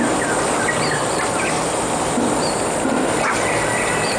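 Outdoor swamp ambience: a steady hiss with faint, scattered short animal chirps. A single sharp click about three seconds in.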